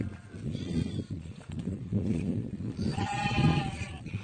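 A grazing flock bleating. A few short, faint bleats come in the first second, then one loud, long bleat of about a second starting about three seconds in, over low rustling noise.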